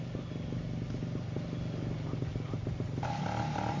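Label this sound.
motorcycle engine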